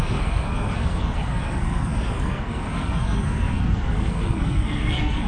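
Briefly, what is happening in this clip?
Outdoor ambience.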